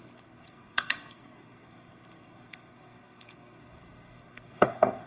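A metal spoon scooping wet cubes of pickled radish into a small ceramic bowl: soft wet squishing with sharp clinks of spoon and dish, a pair about half a second in and a louder pair near the end.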